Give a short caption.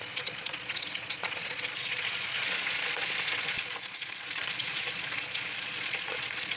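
Raw chicken pieces sizzling as they shallow-fry in a little hot oil in a pan.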